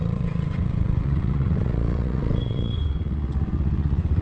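Motorcycle engine running at low revs with a rough, steady pulse as the bike pulls away from a standstill.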